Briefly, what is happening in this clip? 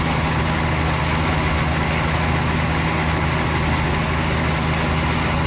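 Steady low mechanical hum with a constant pitch and no change in level.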